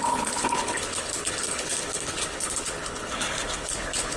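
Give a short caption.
Makeup brushes being rinsed under a running kitchen tap and scrubbed against a silicone cleaning mat in a stainless steel sink.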